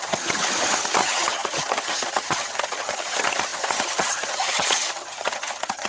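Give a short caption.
Rain falling: a steady hiss with many sharp, irregular drop ticks close by.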